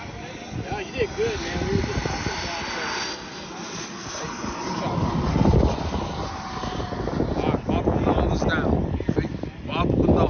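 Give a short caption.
Jet turbine engines of a radio-controlled scale A-10 Warthog model whining through a landing.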